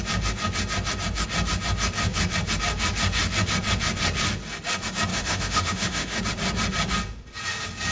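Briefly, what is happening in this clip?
Coarse salt being scrubbed around a cast iron skillet with the green scouring pad of a sponge: a steady, gritty rasping of rapid back-and-forth strokes, broken by a few brief pauses.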